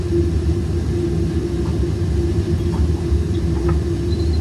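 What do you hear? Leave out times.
Steady rumble of a laboratory fume hood's ventilation, with a constant hum running through it. A few faint light clicks come and go over it.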